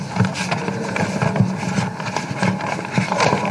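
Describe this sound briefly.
Papers rustling and being shuffled close to a microphone: irregular crackles and taps over a steady low hum.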